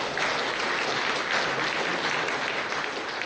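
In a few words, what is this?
applause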